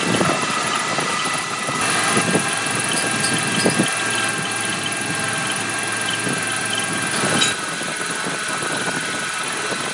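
Metal lathe turning a forged truck axle spindle while the cutting tool shaves off curling chips: a steady machine drone with a thin, high cutting tone. Occasional short clicks, the sharpest about seven seconds in.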